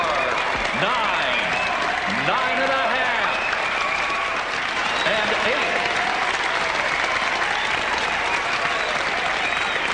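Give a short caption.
A crowd of spectators cheering, shouting and applauding.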